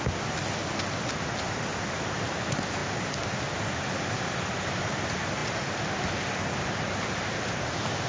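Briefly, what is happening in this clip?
Whole chicken sizzling in a hot cast-iron pan over embers.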